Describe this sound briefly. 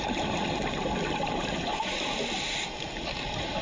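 Scuba diver breathing through a regulator, heard underwater.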